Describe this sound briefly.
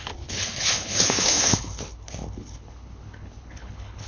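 Dwarf hamster nibbling seeds: faint, scattered small crunching clicks over a low steady hum.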